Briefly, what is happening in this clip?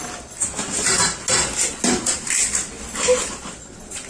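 Fuchka (panipuri) being eaten fast: crisp hollow puri shells cracking and crunching in the mouth, with wet slurping of the water they are filled with, in quick irregular bursts.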